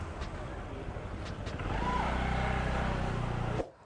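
Street ambience with motor-vehicle traffic: an engine gets louder about halfway through as a vehicle comes close, with a passer-by's voice briefly heard. The sound cuts off suddenly just before the end.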